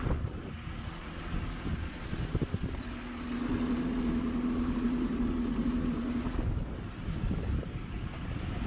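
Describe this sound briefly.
Johnson two-stroke outboard motor running with the boat underway, its note shifting several times, over wind noise on the microphone and water rushing past the hull.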